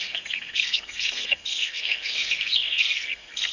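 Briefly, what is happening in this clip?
Budgerigars chattering: a dense, continuous stream of quick, high chirps that runs without a break.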